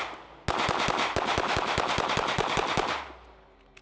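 9mm Glock 19 pistol fired in rapid strings, several shots a second. There is a short break just after the start and a longer break of about a second near the end.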